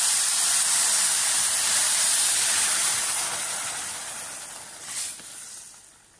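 Water hitting a hot pan of ghee-fried vermicelli, sizzling and hissing loudly as it flashes to steam. The hiss dies away over the last couple of seconds.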